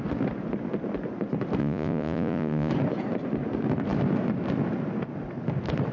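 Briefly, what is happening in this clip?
A rapid-fire starmine barrage of large aerial fireworks shells bursting in close succession, the booms overlapping into a continuous rumble.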